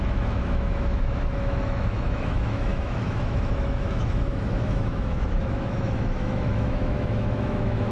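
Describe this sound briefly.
A convoy of New Holland combine harvesters driving past one after another at close range, their diesel engines running steadily. The engine tone changes as each machine goes by.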